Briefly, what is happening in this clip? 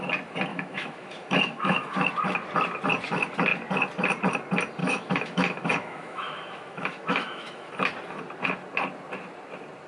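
Ratchet spanner clicking in quick runs with short pauses as it turns a drawbolt puller, pulling an engine mount into a tight-fitting bore in the engine casing.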